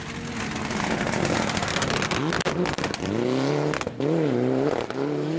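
Rally cars on a tarmac stage: a Porsche 911's engine falls away at the start. Then the next car, a Mitsubishi Lancer Evolution, comes closer, its engine rising and dropping in revs through gear changes, with a few sharp pops and cracks.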